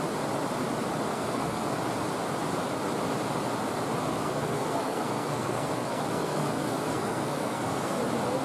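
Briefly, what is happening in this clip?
Water churning and splashing steadily in a large fish tank, a continuous, unbroken rushing noise.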